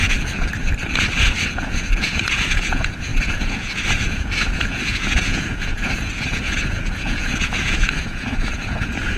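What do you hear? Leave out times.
Walking noise picked up by a body-worn camera: cloth rubbing and rustling over the microphone, with irregular small knocks and wind on the microphone.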